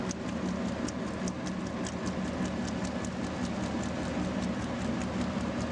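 Shaking table (gravity concentrator) running: a steady motor hum with the head motion mechanism clacking rhythmically, about four clicks a second, as the deck reciprocates.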